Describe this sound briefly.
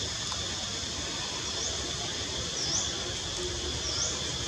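Outdoor ambience: a steady high-pitched insect drone.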